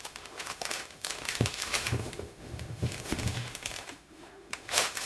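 A McCoys crisp packet crinkling and rustling as a small child's fingers rummage inside it, in a run of irregular crackles, loudest near the end.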